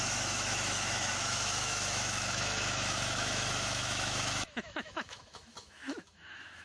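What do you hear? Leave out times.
Ariens Zoom 1840 zero-turn mower's 18 hp Kohler engine running steadily at speed as it drives and mows.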